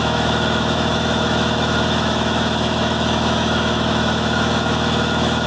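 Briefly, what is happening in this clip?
Kohler M18 horizontally opposed twin-cylinder engine in a Cub Cadet 1882 garden tractor, running at a steady speed.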